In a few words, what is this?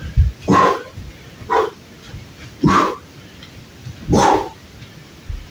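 vocalization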